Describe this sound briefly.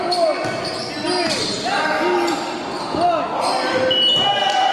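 Basketball shoes squeaking on a gym floor as players cut and stop, with the ball bouncing and players calling out in a large hall.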